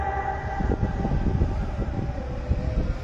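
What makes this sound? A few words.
wind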